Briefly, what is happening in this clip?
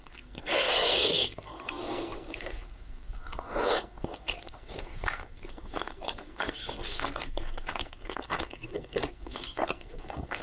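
A person chewing mouthfuls of aloo paratha with masala dahi: continual wet smacking and soft crunching.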